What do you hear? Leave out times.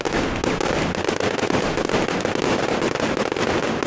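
A dense, continuous barrage of firecrackers going off, countless small bangs running together into one steady crackle with no pause.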